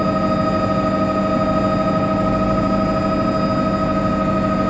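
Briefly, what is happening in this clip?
Steady drone of a helicopter's engine and rotors heard from inside the aircraft, with several constant whining tones over a low rumble.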